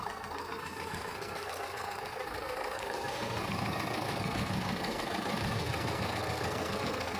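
David Brown 1212 tractor's diesel engine running steadily at low revs, getting a little louder partway through. It cuts off suddenly near the end.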